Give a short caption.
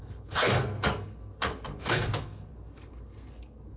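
Metal tray of a toaster oven being slid out and handled: a series of about half a dozen sharp metallic scrapes and clanks, each ringing briefly.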